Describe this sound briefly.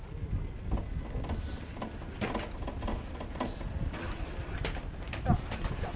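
Wind buffeting an action camera's microphone on an open chairlift in a snowstorm, a steady low rumble, with scattered knocks and clicks.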